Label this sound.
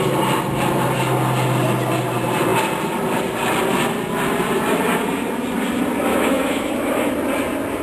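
airplane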